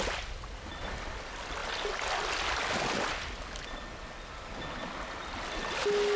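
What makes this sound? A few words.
sea waves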